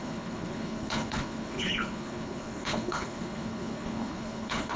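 Plastic button clicks of a handheld remote control, each press a quick double click, repeated four times about two seconds apart, with two short chirps in between, over a steady low hum.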